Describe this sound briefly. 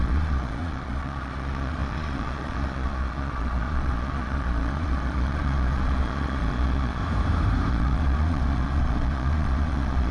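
Motorcycle under way on a road.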